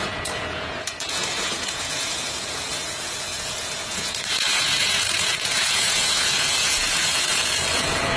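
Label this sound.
arc welding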